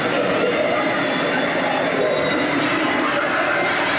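Steady running noise of a dark-ride vehicle moving along its track, heard from on board, with muffled show voices over it.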